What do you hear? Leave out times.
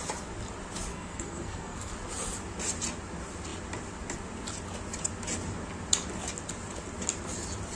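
Fingers squeezing and mixing boiled white rice with dal against a plate: soft squishes and many small, irregular clicks.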